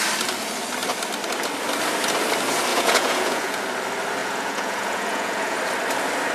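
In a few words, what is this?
car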